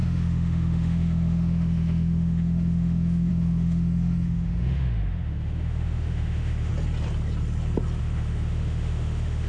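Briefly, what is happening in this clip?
Jeep Wrangler TJ engine running steadily at low trail speed, with a few short knocks here and there.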